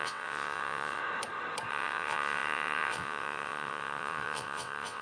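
Midland 79A-892 CB radio receiving on AM with nobody transmitting: a steady hiss from its speaker, broken by several sharp clicks as the channel selector knob is turned.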